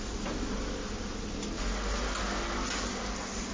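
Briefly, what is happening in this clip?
Egg pancakes sizzling on a flat-top steel griddle, with a metal spatula scraping and tapping against the griddle plate in a series of sharp clicks. The sharpest knock comes late on.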